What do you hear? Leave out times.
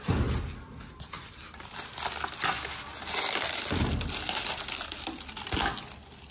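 Packaging wrap being crinkled and torn away by hand as a boxed part is unwrapped, in irregular rustling bursts with a couple of sharp snaps.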